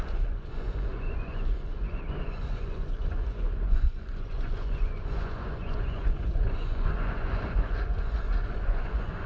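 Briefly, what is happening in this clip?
Wind buffeting the camera microphone over choppy sea, with water sloshing and splashing close by.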